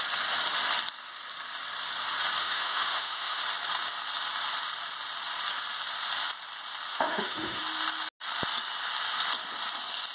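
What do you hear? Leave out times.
Pumpkin and potato pieces sizzling as they fry in oil in a metal kadai, while a metal spatula stirs them and scrapes against the pan.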